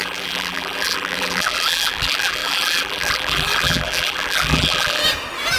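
Seabird colony calling: many overlapping, repeated wavering calls that grow dense about one and a half seconds in, with a few low rumbles.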